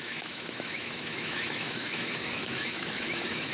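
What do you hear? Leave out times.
Rain dripping onto a tarp overhead.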